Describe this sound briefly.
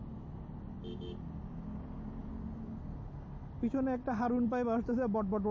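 Steady low hum of a motorcycle riding in city traffic.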